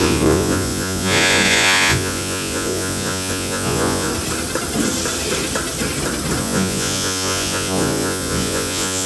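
Dairy milking-parlour machinery running: a steady hiss of vacuum and air with fast, continual clicking from the milking units. About a second in, a short, louder burst of hissing air.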